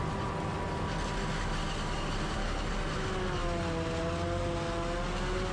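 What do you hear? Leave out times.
Claas self-propelled forage harvester chopping standing corn close alongside, its engine and header making a loud, steady mechanical drone, blended with the diesel engine of the dump truck it is heard from.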